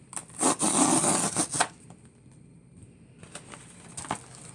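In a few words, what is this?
paper tearing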